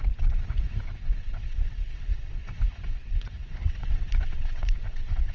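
Mountain bike descending a rough dirt and grass singletrack, heard from a camera worn by the rider: a constant low rumble of wind and tyres on the ground, with frequent knocks and rattles of the bike over bumps.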